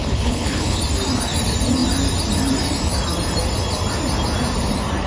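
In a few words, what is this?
train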